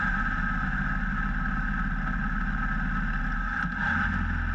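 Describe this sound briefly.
Cruiser motorcycle engine running steadily at road speed, heard from a camera mounted low by the front wheel, with wind rush over the mount.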